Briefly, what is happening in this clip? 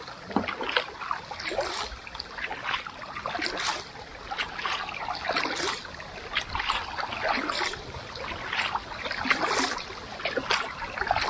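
Kayak paddling: a carbon paddle's blades dipping into the water stroke after stroke, with many small splashes and drips running on without a break.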